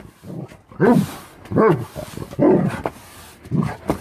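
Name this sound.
dog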